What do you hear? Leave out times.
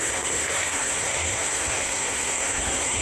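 Shallow river water flowing and rippling over its bed, a steady rush of water.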